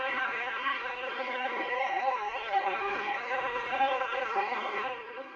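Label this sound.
train horn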